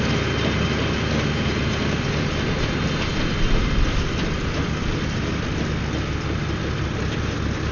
Tractor y empacadora operando en un campo a las afueras de Cerezales del Condado.
León, Spain